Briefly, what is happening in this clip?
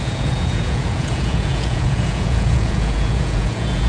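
Steady low rumble of background noise, like passing traffic or a running fan, with faint thin high tones that come and go.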